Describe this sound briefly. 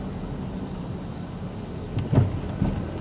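Car running along at low speed, heard from inside the cabin with the windows down.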